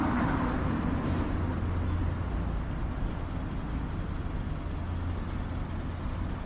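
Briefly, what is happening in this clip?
Road traffic on a city street: a steady low rumble of vehicles.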